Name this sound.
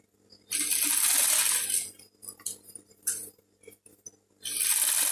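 sewing machine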